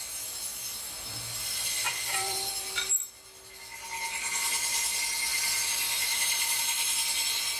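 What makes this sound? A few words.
rim straightening machine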